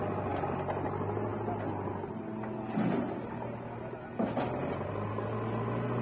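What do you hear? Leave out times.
JCB 3DX Eco Xpert backhoe loader's diesel engine running steadily as the machine moves about.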